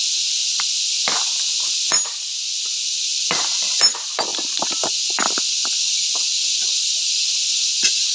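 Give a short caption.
Sharp clinks and knocks of hard stone.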